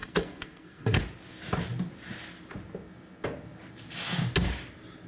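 Knocks and thumps of things being moved about inside a portable fridge-freezer, its contents and lid handled, with heavier thumps about a second in and near the end.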